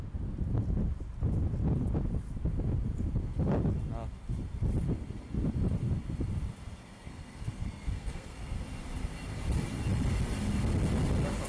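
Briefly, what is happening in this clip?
SNCB AM96 electric multiple unit running into the station past the platform: a heavy rumble as the carriages go by.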